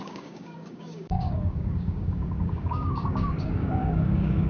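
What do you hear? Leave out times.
Spotted dove cooing.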